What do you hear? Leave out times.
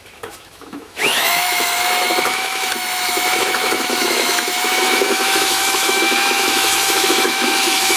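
Electric drill turning a bucket mortar mixer auger through concrete mix in a five-gallon plastic bucket.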